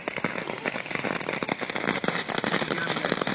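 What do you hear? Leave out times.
Small tank-shaped novelty ground firework spraying sparks with a dense, steady crackling hiss.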